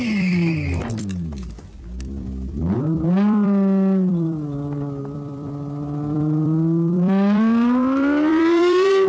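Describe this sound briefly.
Honda S2000's inline-four engine with an F1 exhaust, heard from inside the car, wailing high under acceleration.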